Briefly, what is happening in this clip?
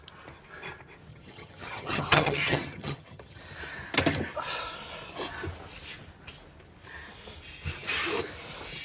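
Soft handling clicks and rustles.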